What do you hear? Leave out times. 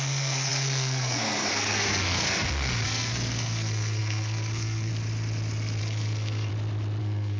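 Turbocharged off-road truck engine working under varying throttle as it pushes through deep swamp water, growing louder as it approaches.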